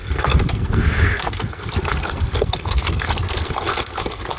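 A plastic crate full of freshly caught carp being lifted and handled: irregular clicks, knocks and slaps from the crate and the fish in it.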